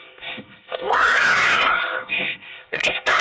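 High-pitched children's voices making wailing, squealing play sounds without clear words. Short faint cries come first, then a long wavering cry in the middle, then several sharp loud cries near the end.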